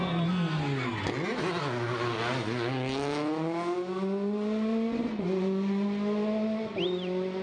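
Rally car engine revs falling as the car slows into the bend, then accelerating hard away through the gears, with two upshifts in the second half.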